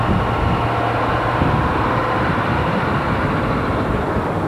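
School buses driving past on a road: a steady engine rumble with road noise.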